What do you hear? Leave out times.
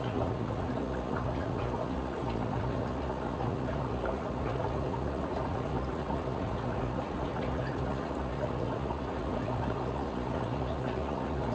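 Aquarium air bubbling steadily, a constant crackly gurgle of bubbles rising from an air-driven filter and breaking the water surface, with a low steady hum underneath, typical of the air pump.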